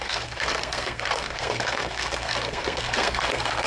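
A Blender Bottle shaker being shaken hard by hand to mix coffee into hot water, with rapid, irregular rattling and clicking from its wire whisk ball and the liquid sloshing inside.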